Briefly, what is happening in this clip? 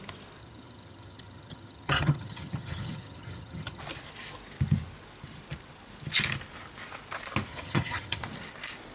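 Scattered small clicks, taps and handling sounds of hands and a small tool working on a tablet's internals as the display flex cable is pressed into its connector and the panel is handled.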